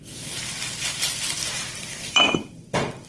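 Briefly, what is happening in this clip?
Ceramic lid clinking against a glazed clay baking pot.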